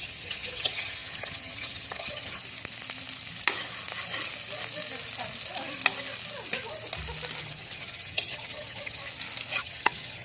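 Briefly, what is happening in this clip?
Chopped garlic and onion sizzling in hot oil in a metal wok, with a steady hiss. A spatula stirs and scrapes through them, knocking and clicking against the pan now and then.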